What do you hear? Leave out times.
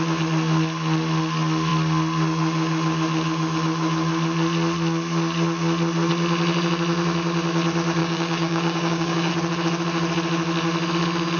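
ArduCopter quadcopter's brushless electric motors and propellers running steadily in flight, picked up by a camera taped to the frame. A loud steady buzzing hum whose pitch wavers slightly as the motors adjust, with a thin high whine over it.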